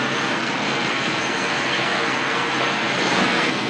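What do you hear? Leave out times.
Steady, loud New York City ambience.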